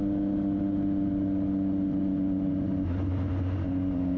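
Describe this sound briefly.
Motorcycle engine running under way, heard from the rider's seat.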